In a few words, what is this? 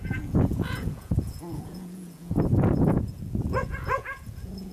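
animal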